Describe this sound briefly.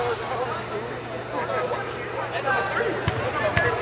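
A basketball bounced on a hardwood court at the free-throw line.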